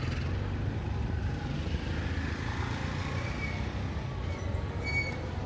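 Street traffic in a busy market lane: a steady low hum of motorbikes and cars going by, with a brief high tone about five seconds in.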